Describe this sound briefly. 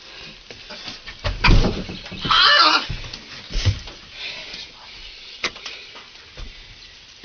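A heavy body thud.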